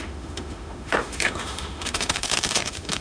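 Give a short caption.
Food packaging being handled, crinkled and torn.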